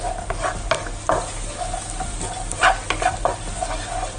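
Sliced onions sizzling gently in olive oil in a pan over low heat while being stirred. The utensil scrapes and knocks against the pan in irregular clicks every second or so.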